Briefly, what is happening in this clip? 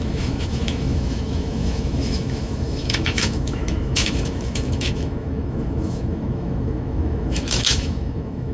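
Paper planner pages and a clear sticker being handled by hand: scattered soft paper rustles and light crisp crinkles.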